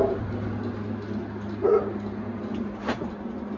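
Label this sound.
dog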